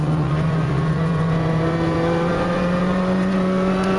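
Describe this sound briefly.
A MINI Challenge race car's four-cylinder engine heard from inside the cabin, pulling hard through the gears on a track lap. The pitch climbs steadily and drops back at each upshift.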